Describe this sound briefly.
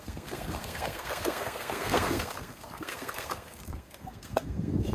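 Wind blowing on the microphone in uneven gusts, with lake water lapping at the shore.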